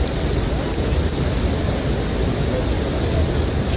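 Steady rain falling on wet stone paving, an even hiss that does not let up.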